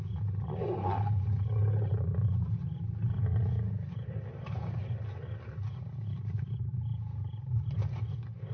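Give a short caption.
Lions growling and snarling over a kill: a deep continuous growl.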